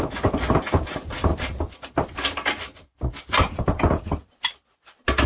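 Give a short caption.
Socket ratchet clicking in a long fast run as a nut is turned down on a bolt of a steel ATV plow mount.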